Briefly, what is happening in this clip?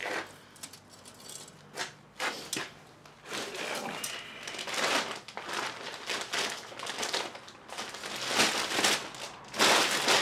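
Plastic trash bag rustling and crinkling as it is handled and fitted into a bag holder.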